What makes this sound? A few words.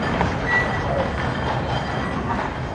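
train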